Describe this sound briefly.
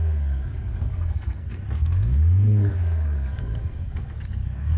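A car's engine, heard from a camera mounted outside on its bodywork, with road and wind noise.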